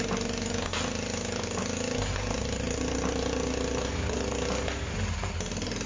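Small four-stroke single-cylinder Cub engine of a custom BMX-frame minibike running steadily through its custom-built exhaust.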